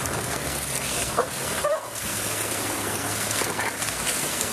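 Short yelping and whimpering calls from African wild dogs and spotted hyenas in a hunt, a few sharp rising cries over the splashing of animals running through shallow water.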